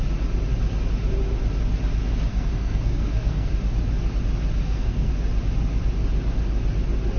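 Volvo EC350DL excavator's diesel engine running at a steady idle, a low, even rumble heard from inside the cab.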